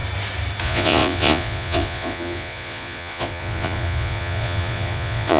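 A wooden spatula knocking and scraping against a flat tawa as a kulcha is pressed and turned, a few separate knocks with the loudest near the end, over faint sizzling of butter on the hot griddle.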